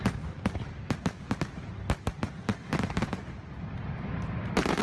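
Fireworks display: a rapid string of sharp shell bursts, several a second, thinning out, then a dense, loud wash of sound about five seconds in.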